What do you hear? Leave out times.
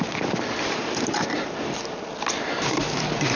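Irregular bursts of crunching and scraping in wet snow close to the microphone, with a few sharp clicks between them: someone shifting about on foot and handling gear.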